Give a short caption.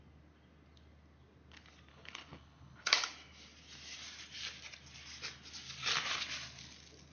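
Bubble wrap and a cardboard mailer being handled as an item is unwrapped: crinkling and rustling in uneven bursts.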